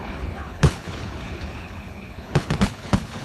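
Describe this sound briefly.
Fireworks exploding.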